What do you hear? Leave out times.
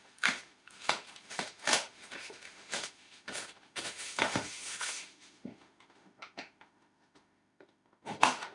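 Hockey card box and packs being handled and opened by hand.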